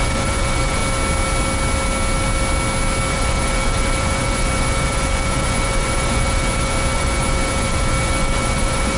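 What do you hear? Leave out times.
Binaural-beat track of pure sine tones: several steady tones held at different pitches, from a mid-pitched one up to two very high ones, over a constant hiss of noise, unchanging throughout.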